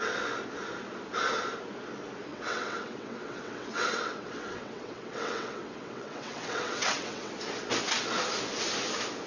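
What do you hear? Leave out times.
A young man breathing heavily through his open mouth after a fright, the breaths spacing out as he calms.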